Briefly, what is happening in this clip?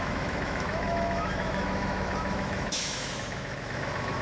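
Heavy machinery engine running steadily, its pitch wavering as a wheel loader lifts a scrapped pickup truck on its forks.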